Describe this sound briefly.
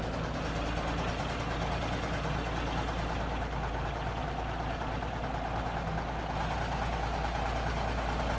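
1971 Kenworth W923A truck's diesel engine idling steadily.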